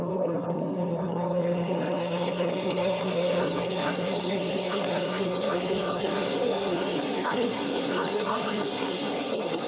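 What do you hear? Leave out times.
Cabin noise inside an Embraer ERJ 195 on the ground: the twin turbofan engines' steady hum with a low whine that creeps slightly upward in pitch.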